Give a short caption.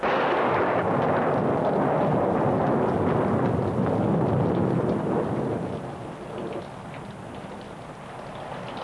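Thunder in a rainstorm.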